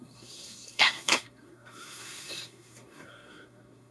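A fly-tying bobbin holder with white thread picked up and handled: soft rubbing and scratching, with two sharp clicks about a second in.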